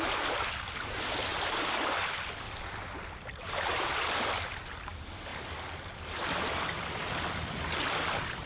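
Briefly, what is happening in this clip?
Small lake wavelets lapping onto a sandy, pebbly shoreline.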